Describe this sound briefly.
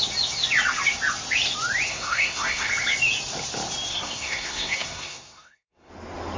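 Wild birds chirping and calling in a busy chorus of short whistled notes and quick rising and falling glides.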